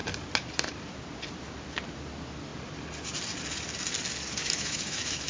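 A few light plastic clicks as a plastic shell-shaped case is handled, then, from a little past halfway, a dense high rattle of star-shaped glitter sequins pouring into an empty glass dish for about two and a half seconds.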